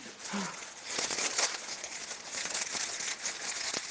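Paper gift wrapping crinkling and rustling as a small present is unwrapped by hand, with a brief voice about half a second in.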